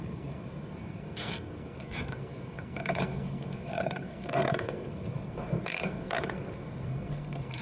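A plastic cable tie ratcheting in a series of short zips as gloved hands pull it tight around a gate motor cable, with rubbing of the gloves on the cable in between. The loudest zip comes about five and a half seconds in.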